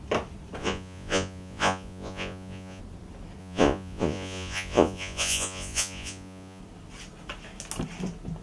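Homemade glue-and-borax glitter slime being squished, poked and kneaded with the fingers, giving irregular sticky clicks and pops in several clusters.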